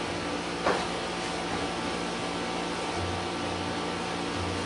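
Steady mechanical hum, with one brief knock about a second in.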